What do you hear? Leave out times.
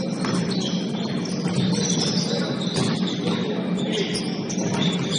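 Basketball shoes squeaking on a gym floor in many short high chirps as players move.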